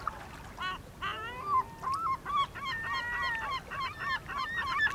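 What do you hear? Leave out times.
A flock of geese honking.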